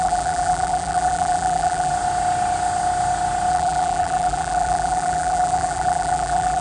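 Fine gravity-feed airbrush spraying thinned paint, a steady even hiss of air with a steady high whine running under it.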